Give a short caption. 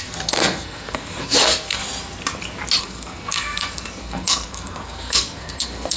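Hand-eating sounds: fingers picking apart a cooked katla fish head in curry on a steel plate, with short wet squelches, lip smacks and finger licking, and scattered light clicks.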